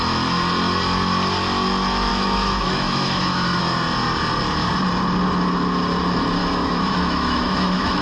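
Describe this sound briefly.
Superstock stock car engine under hard throttle, heard from inside the cockpit, running loud and steady with its pitch rising and falling through the corners.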